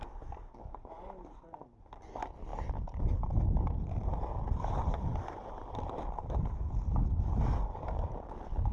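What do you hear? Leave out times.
Hockey skates scraping and carving on outdoor rink ice during a pickup game.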